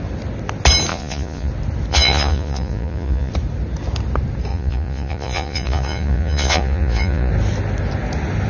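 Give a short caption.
Sledgehammer blows on a rebar-reinforced concrete slab.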